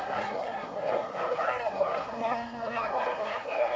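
Dogs barking and yipping, continuous and overlapping.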